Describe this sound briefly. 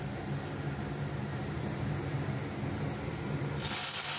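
Chopped onions frying faintly in oil in an iron kadhai under a low steady hum.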